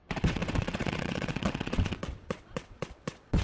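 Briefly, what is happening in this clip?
Automatic gunfire from machine guns firing blanks.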